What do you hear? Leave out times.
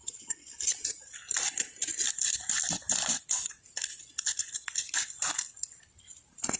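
Dry leaves, twigs and brush crackling and snapping in irregular bursts.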